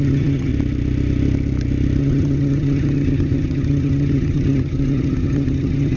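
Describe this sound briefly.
Suzuki GSX-R sport bike's inline-four engine, heard from the rider's seat.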